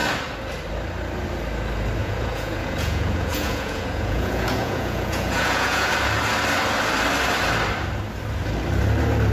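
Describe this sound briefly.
Forklift engine running under load as it pushes a pallet of timber into a shipping container.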